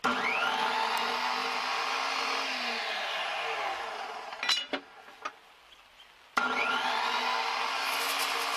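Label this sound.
circular saw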